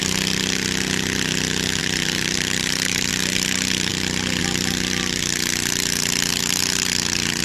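Small garden tractor engine running steadily at high revs under load as it drags a weight sled at a tractor pull, holding one even pitch.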